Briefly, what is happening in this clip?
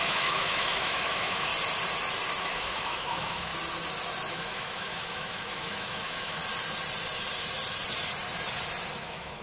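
Water poured from a steel tumbler into a hot pot of frying bottle gourd and biryani masala.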